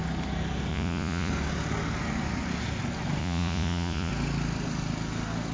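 Small motor scooter engines running steadily, over general street noise.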